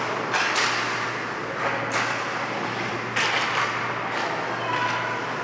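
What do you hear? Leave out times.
Ice hockey play in an indoor rink: skates scraping the ice and several sharp knocks of sticks and puck, echoing in the arena, over a steady low hum.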